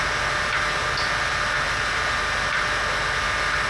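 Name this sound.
clock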